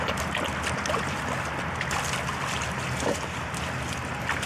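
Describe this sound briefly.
A boxer and a black Labrador splashing and wading through a shallow muddy puddle: irregular splashes and sloshing water, with paws slapping in wet mud.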